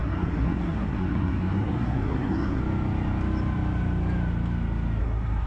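Kawasaki Mule 3010 utility vehicle running steadily as it is driven along, a continuous engine hum with a faint whine that eases slightly in pitch about halfway through.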